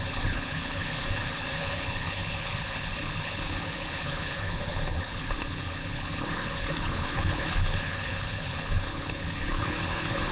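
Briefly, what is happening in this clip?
Trail motorcycle engine running steadily as the bike rides along a rough track, heard from a bike-mounted camera, with wind noise on the microphone and a few knocks from bumps.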